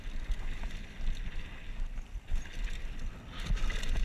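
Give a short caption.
Mountain bike riding fast down a dirt and gravel trail: tyre rumble and gravel noise with frequent rattles and knocks over bumps, and wind buffeting the microphone, the loudness surging and dropping with the terrain.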